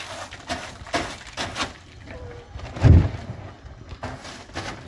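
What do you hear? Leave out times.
Straw hand broom sweeping over plastic sheeting and carpets in quick repeated swishes.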